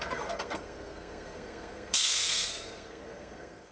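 Portable high-pressure air compressor running while filling a PCP air rifle's air cylinder. About two seconds in, a loud hiss of released air lasts about half a second and trails off, as the fill line is bled through the compressor's bleed valve.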